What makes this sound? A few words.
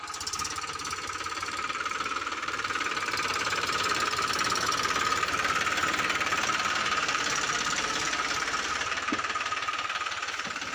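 tractor engine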